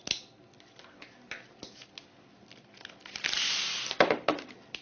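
Light clicks and knocks of plastic being handled, with one brief crinkle of a plastic infusion bag about three and a half seconds in.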